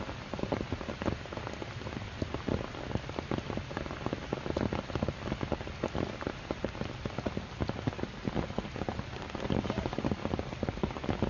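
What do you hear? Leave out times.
Heavy rain falling steadily, with a dense, constant spatter of close drop hits.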